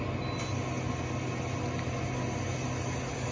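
2019 Okuma Genos L3000-e CNC lathe running with its spindle turning: a steady machine hum with a spraying hiss of flood coolant. The hiss comes up about half a second in as the coolant starts.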